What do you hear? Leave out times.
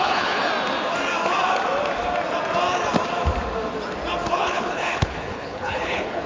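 Several voices calling out across a large sports hall during a grappling match.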